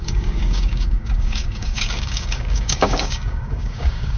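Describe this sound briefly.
Low steady rumble inside a slowly moving car, with a few short clicks and rattles.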